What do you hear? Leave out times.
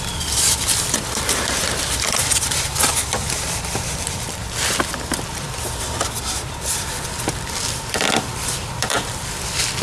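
Close handling sounds of cord being wrapped and pulled tight around bark-covered poles while lashing them together.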